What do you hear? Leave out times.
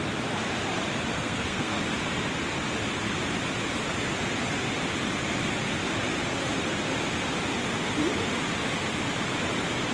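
Fast mountain river rushing over rocks: a steady, unbroken noise of white water.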